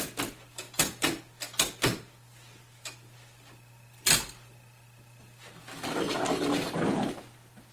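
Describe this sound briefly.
Carpet being worked onto the tack strip along a wall: an irregular run of sharp knocks and taps.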